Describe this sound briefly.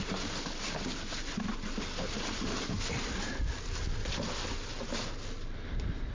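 Footsteps and the handling of plastic grocery bags.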